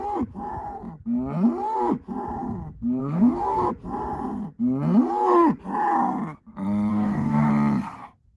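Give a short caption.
Black Angus bull bellowing: two long calls.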